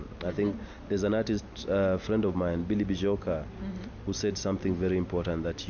GoDown Art Centre, South B, Nairobi, Kenya - Security, Freedom and Public space…?
We are sitting with Jimmy, outside his office, in the courtyard Café of the GoDown Art Centre. The afternoon traffic on the dusty road outside the gate is relentless, and all kinds of activities going on around us; but never mind.. here we are deeply engaged in a conversation around freedom, art and public space… A day before, performance artist Ato had been arrested during her performance “Freedumb” outside the Kenya National Archives. Jimmy had been involved in the negotiations with the chief of police that followed…
“Jimmy Ogonga Jimmy is a vagrant amnesiac. from time to time, he takes photographs, makes videos, talks (negatively) too much and scribbles with the intention that someone might read his nonsense.he occupies a small white space, which he calls CCAEA, where he spends too much time. his first family is in nairobi, so chances are high that he might be there too, most of the time.”